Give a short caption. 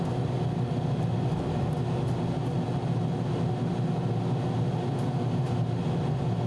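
A 413-series AC/DC electric multiple unit heard from inside its front motor car: a steady hum and rumble.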